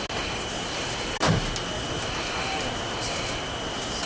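Steady hissing background noise of a courtroom microphone feed with a faint high steady tone, broken by a single sharp click or thump about one and a half seconds in.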